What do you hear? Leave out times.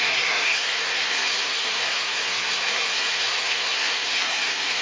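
Lionel O gauge model trains running on three-rail tubular track: a steady rolling rumble of wheels on metal rail.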